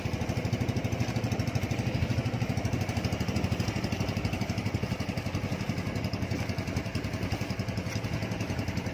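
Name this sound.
boat engine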